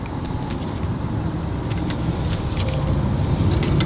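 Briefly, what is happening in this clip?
Scattered light metallic clicks and taps from the rear brake caliper and old brake pad as the caliper piston is pushed back, over a steady low vehicle rumble that grows gradually louder.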